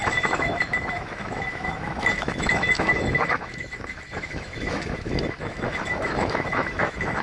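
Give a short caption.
Mountain bike descending rough dirt singletrack: tyres rumbling and crunching over dirt and stones, the bike clattering over bumps, and wind buffeting the camera microphone.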